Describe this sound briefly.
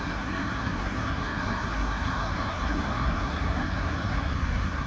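Motorcycle riding down a mountain road.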